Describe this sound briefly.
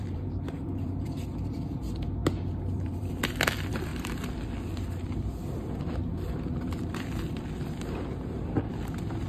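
Gym chalk being crushed by hand: dyed chalk blocks and dusty reformed chalk crunch and crumble in a steady gritty grind.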